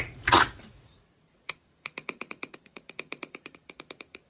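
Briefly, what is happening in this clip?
Slime being squeezed by hand.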